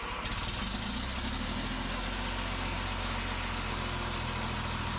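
Caterpillar diesel generator engine firing up about half a second in, then idling steadily. This is its first start after sitting for nine months, with its fuel lines just primed.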